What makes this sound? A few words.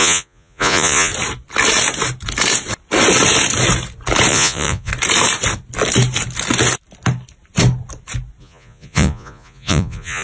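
slime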